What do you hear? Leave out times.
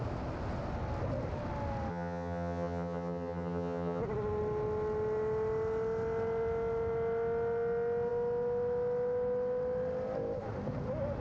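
Prost Formula 1 car's V10 engine at full throttle.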